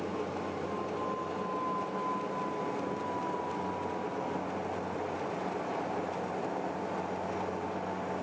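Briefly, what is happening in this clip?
Cabin noise of a Saab 340B turboprop airliner on landing approach: its two General Electric CT7 turboprops drone steadily with a low hum and a high whine that wavers slightly in pitch.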